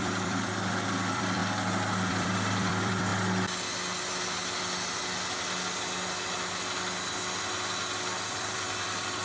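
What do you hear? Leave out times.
Wood-Mizer LT40 band sawmill running, a steady low engine hum under the hiss of the band blade cutting along a squared log.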